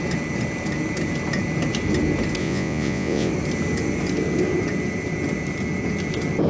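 Wagner 70 kW municipal-waste processing machine running, with a steady mechanical rumble, a constant high whine and a dense clatter of small knocks and clacks from the material being worked. Near the end the whine stops and the noise turns louder and deeper.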